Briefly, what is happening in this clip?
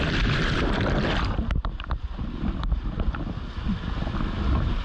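Whitewater rushing and splashing around a kayak running rapids, loud and unsteady.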